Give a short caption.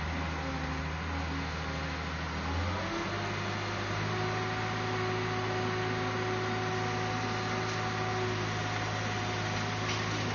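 Iveco truck's diesel engine idling steadily.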